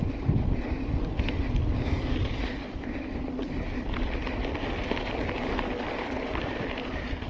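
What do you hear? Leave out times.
Wind buffeting the microphone of a handlebar-mounted camera on a mountain bike riding fast over a dirt trail, with steady tyre noise and many small rattles and knocks from the bike jolting over bumps.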